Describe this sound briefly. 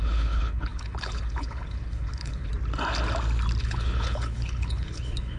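Water splashing and sloshing in a few short bursts as a hooked carp is drawn into a landing net at the bank, over a steady low rumble.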